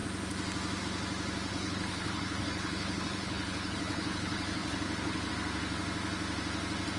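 Lexus IS F's 5.0-litre V8 idling steadily, heard from inside the cabin.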